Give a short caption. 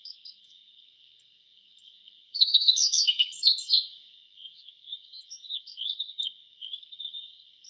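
A bunting singing.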